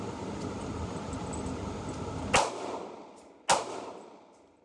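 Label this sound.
gunshot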